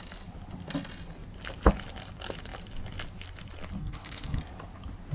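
Light rustling and small clicks as tiny metal eyelets and craft pieces are picked out and handled by hand, with one sharper click about two seconds in. Near the end a person starts humming a steady low note.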